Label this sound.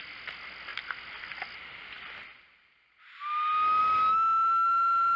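whistle call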